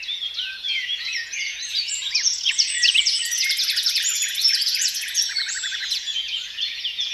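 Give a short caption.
A dense chorus of many songbirds singing and calling over one another: overlapping chirps, whistles and fast trills with no pause.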